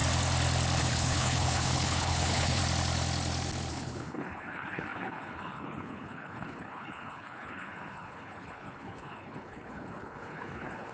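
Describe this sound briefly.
Close-up engine run of a Cessna 172N Skyhawk's four-cylinder Lycoming engine.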